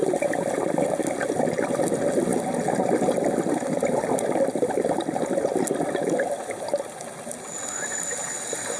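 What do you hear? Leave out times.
A scuba diver breathing through a regulator underwater.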